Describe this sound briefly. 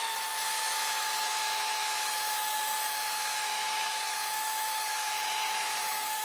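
Handheld electric belt sander switched on and running steadily with a high whine as it sands a cured Flex-Tec HV epoxy repair at the corner of a wooden window frame.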